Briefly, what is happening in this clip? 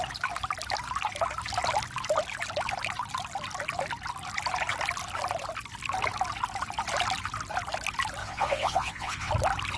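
Shallow stream trickling and babbling over rocks close by, a steady crackle of small splashes.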